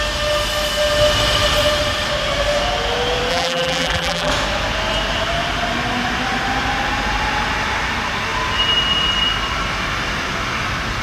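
Madrid Metro Serie 9000 electric train pulling out of the station, its traction motor whine rising steadily in pitch over a constant rail rumble.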